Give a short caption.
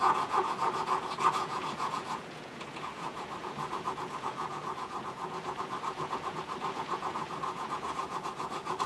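Needle file rasping back and forth in quick, even strokes along the edges of a metal connecting rod held in a vise, cleaning off machining marks and smoothing the shoulders.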